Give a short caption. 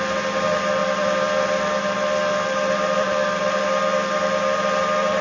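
FPV quadcopter's brushless motors and propellers whining steadily at constant throttle in cruise, several steady tones held at one pitch.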